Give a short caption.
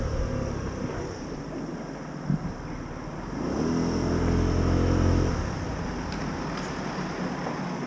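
A motor vehicle engine running close by, its pitch rising and falling with a low rumble.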